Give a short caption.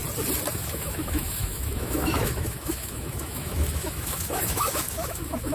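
A group of guinea pigs eating fresh grass: munching and rustling in the grass.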